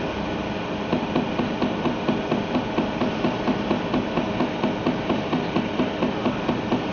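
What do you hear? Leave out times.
Unipolar stepper motor running through its speed program.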